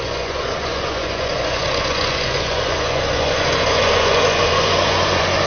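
Motorized backpack mist blower spraying pesticide: its small engine running steadily under a rushing blast of air, getting gradually louder.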